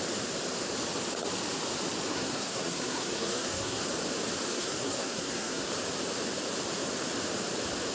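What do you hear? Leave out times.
Fast mountain river rushing over boulders.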